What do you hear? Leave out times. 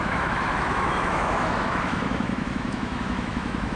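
Steady low rumble of a running vehicle, with a faint even hum underneath.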